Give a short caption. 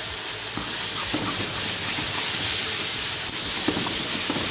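Noodles stir-frying on high heat in a non-stick pan, sizzling steadily as a wooden spoon stirs and tosses them.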